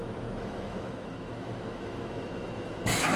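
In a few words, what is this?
screen-making machine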